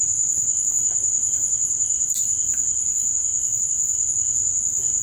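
A steady high-pitched trill over faint room noise: one continuous tone with a fast, even pulse. A single sharp click comes about two seconds in.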